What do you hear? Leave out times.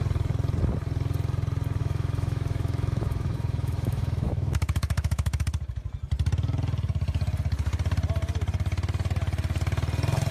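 Royal Enfield motorcycle running steadily while ridden along a rough dirt road.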